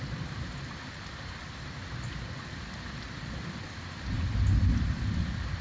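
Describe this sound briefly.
Heavy rain falling steadily on the garden.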